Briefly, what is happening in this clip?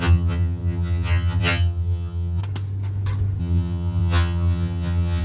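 Thin metal plates of a flat-pack Onetigris wood-burning stove clinking and scraping as they are slotted together: a scattered run of sharp clinks.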